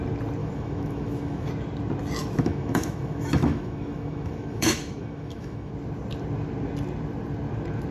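A plate clinking and knocking a few times, the loudest just past the middle, as rice and meat are eaten by hand from it, over a steady low hum.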